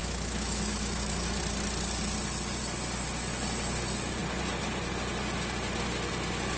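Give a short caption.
Wood-Mizer LT10 band sawmill's engine running steadily as the saw head is pushed along a Douglas-fir log.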